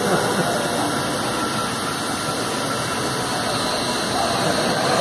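Steady whirring of small electric model J3 Cub airplanes' motors and propellers in flight.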